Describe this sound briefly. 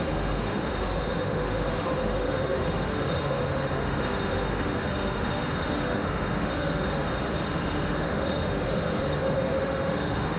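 Pieralisi olive-oil mill line running while olives are processed: a steady, loud mechanical drone with a constant whine over it.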